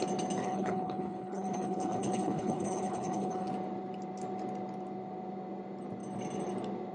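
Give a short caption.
Clicks and light plastic rattling of a large plastic chemical jar being handled and moved off a lab bench, in several short clusters over a steady low hum.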